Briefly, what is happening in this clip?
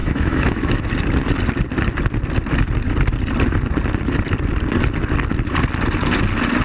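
ATV (quad bike) engine running steadily as it rides along a gravel dirt track, with constant road noise and small rattles from the rough surface.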